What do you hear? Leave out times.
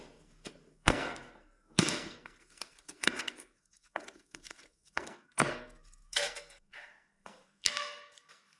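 A string of separate knocks and thunks as objects are set down on a perforated steel welding table.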